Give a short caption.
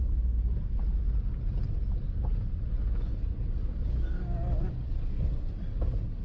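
Car on the move: a steady, loud low rumble of engine and road noise, with a few light knocks.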